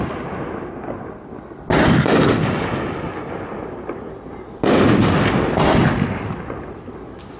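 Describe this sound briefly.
Consumer aerial fireworks shells bursting overhead.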